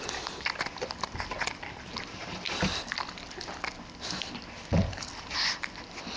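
Bulldog puppy chewing dry kibble: irregular small crunches and mouth clicks, with one louder thump about five seconds in.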